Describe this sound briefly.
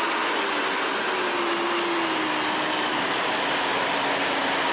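Heavy diesel vehicle engine noise from a Mercedes-Benz coach working round a hairpin bend, with a whine that sinks slowly in pitch and climbs back up as the engine speed changes.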